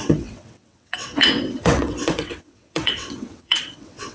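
Steel vise parts and tools clinking against each other as they are handled: five or six sharp clinks, some with a short metallic ring, the loudest about one and a half seconds in.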